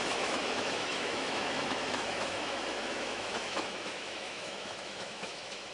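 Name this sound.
steam locomotive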